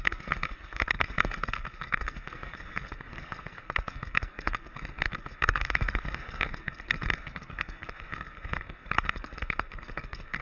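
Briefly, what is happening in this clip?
Mountain bike being ridden fast over a rough track.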